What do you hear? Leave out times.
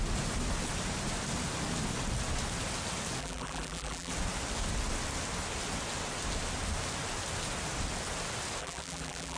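Thunderstorm: steady rain hissing throughout.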